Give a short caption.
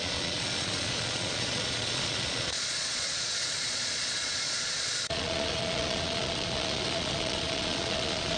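Loud, steady noise of industrial woodworking machines running in a mill shop.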